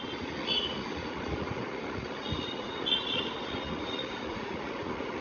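Steady hubbub of a large crowd gathered in a street, with a few brief high-pitched calls or whistles about a half and two and a half seconds in.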